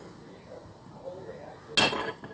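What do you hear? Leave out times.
Ceramic dishes clinking as a small sauce bowl is moved about on and against a serving plate.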